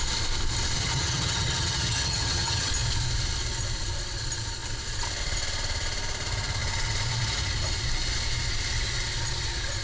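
Sport motorcycle engine running at low speed on a rough dirt lane. A heavy, uneven low rumble dominates, heard through a camera riding on the bike.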